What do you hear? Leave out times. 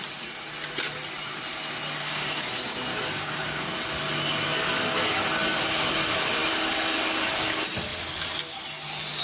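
JZ-2.3B automatic padlock-shell drilling combination machine running.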